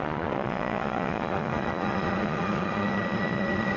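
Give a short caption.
Hughes 500 (MD 369E) helicopter heard from inside its cabin in flight: a loud, steady drone of engine and rotors.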